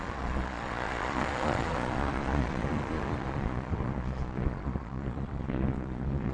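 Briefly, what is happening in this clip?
Wind buffeting the microphone.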